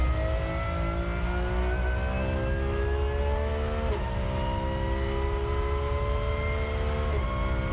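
Porsche 911 GT3 R's 4.0-litre flat-six race engine accelerating hard, heard from inside the cockpit. The pitch climbs steadily, drops with an upshift about three and a half seconds in and again near the end, and climbs again each time.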